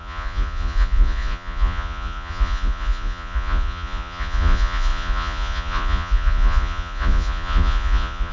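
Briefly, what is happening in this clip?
Mountain bike ridden fast down a rough dirt singletrack: wind rushing over the microphone with a constant rattle and irregular knocks from the bike jolting over roots and stones.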